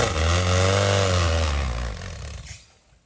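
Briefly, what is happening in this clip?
Off-road race buggy engine revving hard: its pitch climbs.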